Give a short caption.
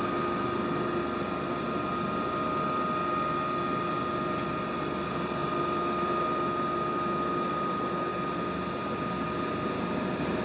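Helicopter turbine engines and rotor running steadily, heard from inside the cabin while the aircraft is still on the helipad before lift-off: a loud drone with a constant whine.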